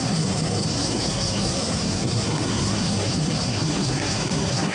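Insects chirring steadily in a high, finely pulsing band over a low rumble of ambience; both cut off together near the end.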